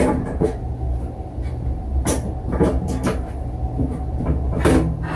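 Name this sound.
computer monitor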